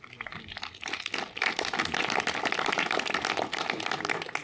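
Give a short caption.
Audience applauding.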